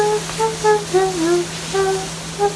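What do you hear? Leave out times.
A young woman softly humming a tune, a run of about a dozen short held notes, with a faint steady low tone underneath.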